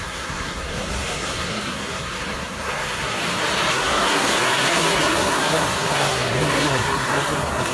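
Volkswagen Amarok V6 diesel pickup driving hard across grass, engine revving and tyres spinning and flinging dirt, growing louder to its peak about halfway through as it passes close.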